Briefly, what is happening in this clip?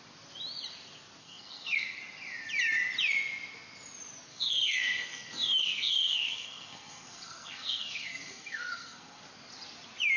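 Birds calling in the trees: short whistled notes that drop in pitch, coming in quick runs of several notes with quieter gaps between, over faint outdoor background noise.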